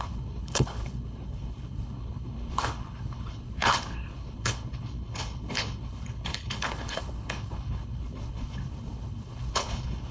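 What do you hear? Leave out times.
Scattered plastic clicks and taps as a Blu-ray case is handled and opened.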